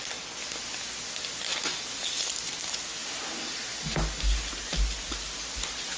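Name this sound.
clicks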